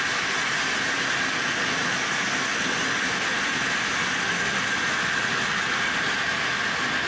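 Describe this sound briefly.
N gauge model train, a Kato E8 diesel locomotive without a sound decoder hauling a long rake of freight cars, rolling along the track: a steady whirring hiss of wheels on the rails and motor. A sound-equipped model steam locomotive, an SP AC12, is faintly audible behind it.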